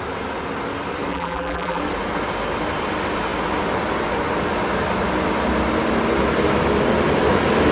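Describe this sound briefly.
A convoy of PKP Cargo electric locomotives, ET22 and twin-section ET41 units, approaches and passes close by on the track.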